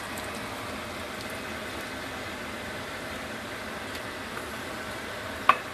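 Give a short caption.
Metal mesh strainer knocking against a glass measuring cup.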